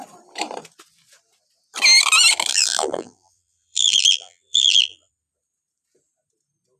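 Hill myna calling: a few short calls, then a loud second-long burst of warbling, wavering notes about two seconds in, followed by two short wavering whistles.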